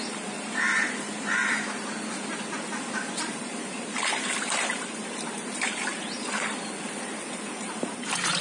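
A bird calls twice about a second in, and a few light knocks and small splashes follow at the pond's edge. Near the end, water starts splashing as a bamboo basket of fish is dipped into the pond to wash them.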